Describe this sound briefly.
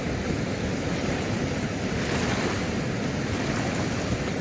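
Fast-flowing, turbulent river water rushing steadily.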